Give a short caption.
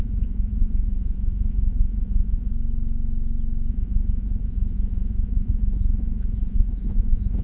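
Ford Fiesta ST MK8's 1.5-litre three-cylinder EcoBoost engine idling steadily through a Scorpion valved cat-back exhaust with the GPF deleted, heard from inside the cabin with the windows down.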